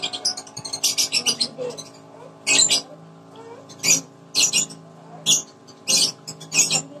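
Crisp crunching of raw fruit being chewed close to the microphone: a quick run of crunches at the start, then single crunches about every half second to second.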